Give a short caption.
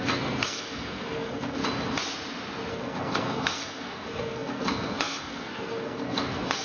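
Horizontal form-fill-seal machine that forms zipper pouches from roll film, running through its cycle.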